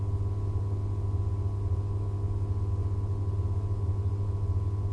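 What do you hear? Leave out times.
Abukuma Express AB900 series electric train standing at a station, its on-board electrical equipment giving a steady low hum with a few faint, even tones above it.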